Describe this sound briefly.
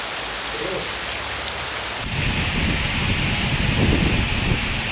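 Heavy rain falling on wet pavement, a steady hiss.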